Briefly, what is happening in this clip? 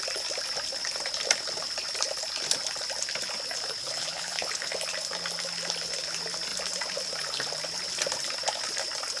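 Forest ambience: a steady high-pitched insect drone over a trickling-water hiss, with a few light knocks.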